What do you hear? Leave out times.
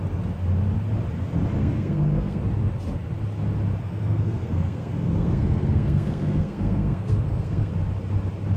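The Euro 6 H325 diesel engine of a 2015 Hyundai Unicity coach running, heard from inside the passenger cabin as the coach drives. Its low drone rises and falls in pitch several times.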